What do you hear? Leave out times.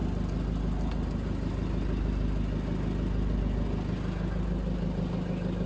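Fishing boat's engine running steadily at an even, unchanging pitch, with a couple of faint ticks.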